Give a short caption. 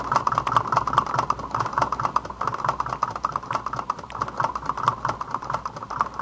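Homemade Stirling engine running on residual heat after its alcohol flame has gone out, with an even rapid ticking and a pulsing rub. The rubbing comes from the displacer rod dragging; the owner blames its thin brass-wire rod, which is wearing into bumps and ridges.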